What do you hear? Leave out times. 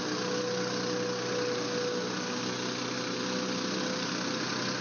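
Hurricane 314 stand-on leaf blower running steadily while blowing leaves: a small gas engine's drone mixed with the rush of air from the blower fan, carrying a steady high hum.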